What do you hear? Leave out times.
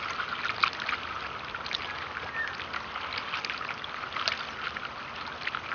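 Small ripples lapping and trickling at the water's edge, a steady soft wash with many tiny clicks and splashes.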